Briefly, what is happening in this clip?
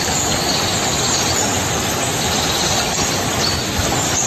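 Autumn forest ambience: a steady soft hiss with scattered short, high-pitched chirps, a few louder chirps coming in clusters late on.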